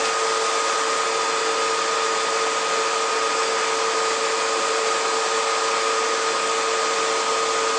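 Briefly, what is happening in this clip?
Steady electrical whine from ICE high-speed trains: their cooling blowers and traction equipment hold two steady tones over a rushing hiss.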